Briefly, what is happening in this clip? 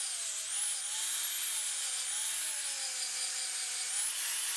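Angle grinder with a cut-off disc cutting through a wooden knife-handle block and the metal inside it, a steady run with a high whine that wavers up and down as the load changes.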